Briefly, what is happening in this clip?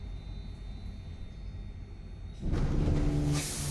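Tammermatic T700 car wash's turbo top high-pressure wash.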